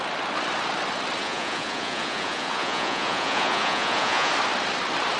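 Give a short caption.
Hovercraft skimming over water.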